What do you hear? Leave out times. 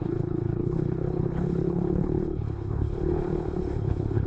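Motorcycle engine running steadily while riding.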